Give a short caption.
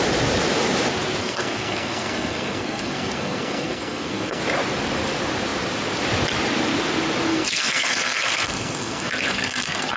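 Water trickling and dripping as the octopus is washed by hand, with scattered small drips and taps.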